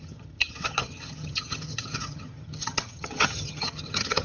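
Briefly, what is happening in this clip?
Close-up crunching and chewing of hard ice, a dense, irregular run of sharp cracks and crunches, with pieces of ice clinking against the plate.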